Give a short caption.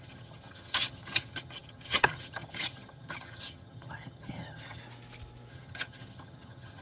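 Loose paper pieces being handled by hand: rustling, sliding and being pressed flat.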